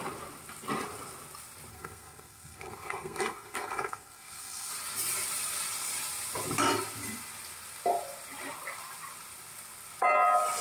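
A few faint crinkles and utensil knocks, then about ten seconds in water is poured from a jug into a hot kadai of onion-tomato masala and hits it with a sudden loud sizzling hiss.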